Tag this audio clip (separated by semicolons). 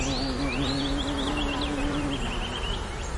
ambience; atmo; atmosphere; calm; day; field-recording; Finland; forest; insects; June; lakeside; no-Wind; quiet; summer; summer-cabin; warm